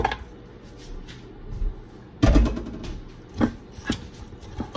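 Raw seasoned pork neck bones tipped from a glass bowl into a speckled enamel roasting pan and pushed into place by gloved hands. There is a heavy thud about halfway through, then several short knocks of meat and bone against the pan.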